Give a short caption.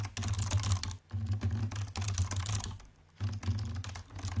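Typing on a computer keyboard: quick runs of key clicks, broken by two short pauses.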